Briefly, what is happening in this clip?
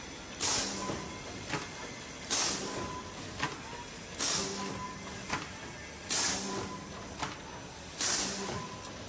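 Plastic apron bag making machine running through its cycle.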